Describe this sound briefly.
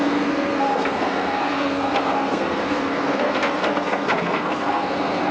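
Excavator's diesel engine and hydraulics running steadily with a constant hum.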